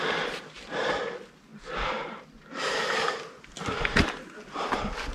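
A climber breathing hard, with a heavy breath about once a second. A few sharp knocks of boots and hands on rock come in the second half.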